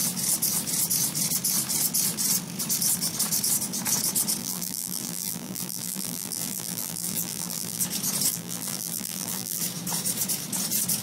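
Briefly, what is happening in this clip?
Small three-servo hexapod robot walking on carpet.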